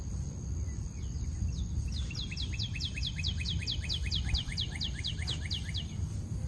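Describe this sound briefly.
Birds calling outdoors.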